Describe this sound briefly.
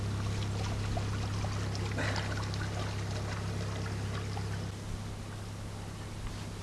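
Canal water sloshing and trickling in a narrowboat's open weed hatch as an arm is worked around the propeller under the surface.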